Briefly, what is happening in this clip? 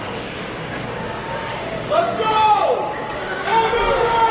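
Crowd voices echoing in a large indoor track arena.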